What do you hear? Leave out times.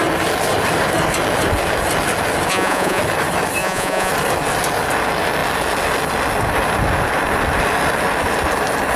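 Handheld propane torch flame hissing steadily against painted sheet steel.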